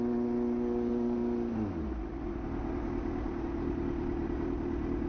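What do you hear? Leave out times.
Kawasaki Z900's inline-four engine through an aftermarket exhaust while riding.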